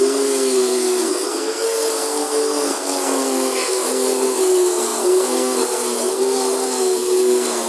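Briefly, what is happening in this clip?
Electric pressure washer running continuously: a motor hum that wavers in pitch as the load changes, over the steady hiss of the water spray.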